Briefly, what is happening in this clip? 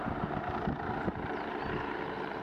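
Bölkow Bo 105 helicopter flying a display pass, its rotor beating rhythmically over the steady turbine noise.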